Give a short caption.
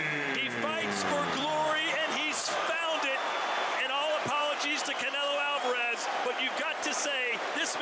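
A ring announcer's amplified voice echoing through the arena, drawing out the new heavyweight champion's name in long held notes.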